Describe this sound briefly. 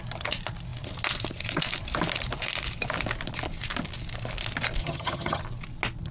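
Blocks of gym chalk crushed and snapped in the hands, crunching and crumbling with many irregular sharp cracks.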